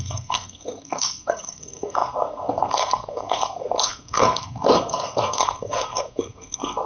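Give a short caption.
Close-miked eating by hand: fingers mixing and squeezing rice against a plate, with many small clicks and crackles, and chewing and crunching of mouthfuls.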